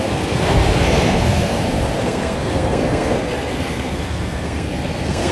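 Sea surf washing onto a sandy beach, with wind on the microphone. The surf swells about half a second in and again near the end.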